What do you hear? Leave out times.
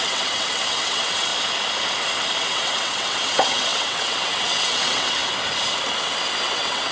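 Steady mechanical whine and hiss of machinery running continuously.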